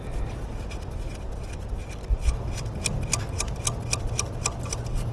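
Ratchet clicking faintly in an even run of about four clicks a second, starting about two seconds in and lasting about three seconds, as a nut on the excavator engine's AC compressor mount is turned.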